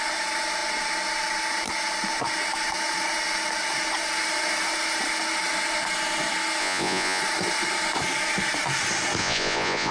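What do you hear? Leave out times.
Ultimaker 2 3D printer running: a steady mechanical whine and fan hum with two held tones over a hiss.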